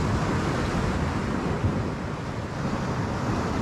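Sea swell surging and breaking over shoreline rocks: a steady rush of churning whitewater.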